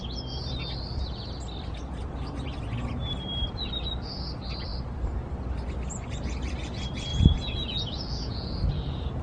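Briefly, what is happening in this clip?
Small songbirds chirping and calling over and over in short high phrases, over a steady low hum.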